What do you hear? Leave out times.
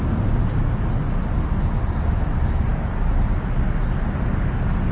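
Steady, unbroken high-pitched chorus of insects, with a constant low rumble underneath.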